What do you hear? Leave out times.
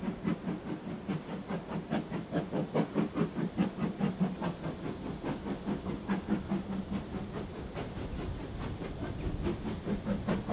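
Steam locomotive working a train, its exhaust beating in a quick, steady rhythm over a constant hiss of steam.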